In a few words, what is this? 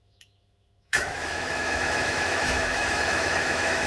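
machine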